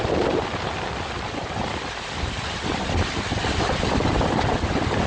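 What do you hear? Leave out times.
Heavy downpour: rain pouring steadily, with wind buffeting the microphone in gusts that rise and fall.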